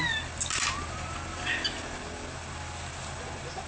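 A cat meows once right at the start, a short call falling in pitch, followed a little under a second in by a loud, sharp clatter of a few quick clicks; fainter calls follow over a steady low hum.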